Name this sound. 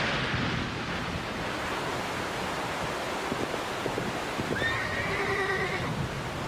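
rain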